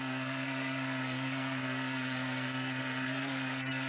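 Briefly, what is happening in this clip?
Stihl 880 two-stroke chainsaw running at full throttle in a chainsaw mill, ripping lengthwise through an oak log under heavy load. The engine note is steady with small sags and rises in pitch as the load on the chain changes.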